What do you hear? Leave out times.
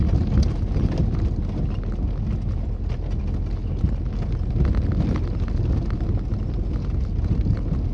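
Tofaş Kartal driving slowly over a rough dirt track, heard from inside the cabin. The engine runs under a steady low rumble, and frequent knocks and rattles come from the body and suspension over the bumps.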